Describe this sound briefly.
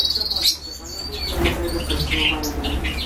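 Several small caged finches chirping and calling.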